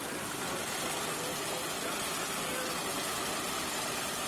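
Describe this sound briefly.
F4U Corsair's Pratt & Whitney R-2800 Double Wasp radial engine running at low taxi power, steady and loud, with the propeller turning.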